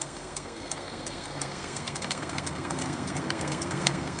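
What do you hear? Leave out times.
Inside a Honda Freed+ Hybrid, a steady run of evenly spaced ticks, typical of the turn-signal indicator, over the car's low driving hum.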